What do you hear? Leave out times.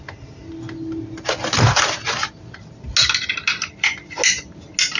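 A clamp and recoil starter being worked by hand, with metal clicking and clinking.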